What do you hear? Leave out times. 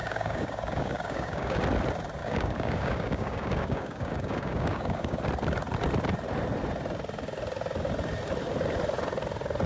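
Twin-turbine Bell 412 rescue helicopter at take-off power, its rotor beating rapidly over a steady high turbine whine, as it lifts off and climbs away.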